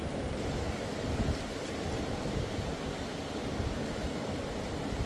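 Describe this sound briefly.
Wind buffeting the microphone over a steady rushing noise.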